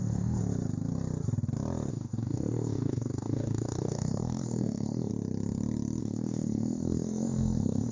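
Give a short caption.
Trail motorcycle engine running under load and being revved.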